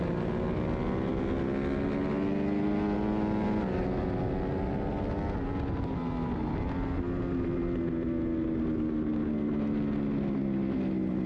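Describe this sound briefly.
Twin-cylinder superbike race engine running hard, its revs climbing and dropping several times as it accelerates and changes gear, over loud wind rush.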